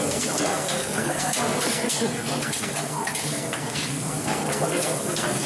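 Food sizzling on a teppanyaki steel griddle while metal spatulas repeatedly scrape, tap and chop against the hot plate, over a steady hiss.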